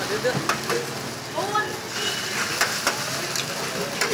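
Noodles sizzling on a flat-top griddle, with sharp clicks and knocks as the cook works the griddle with a metal spatula and cracks eggs onto it. A person's voice is heard briefly in the first two seconds.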